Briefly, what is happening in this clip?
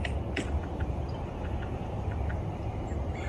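Pileated woodpecker striking a rotting log: scattered, irregular sharp knocks as it excavates the wood. Other birds sing short repeated phrases over a low background rumble.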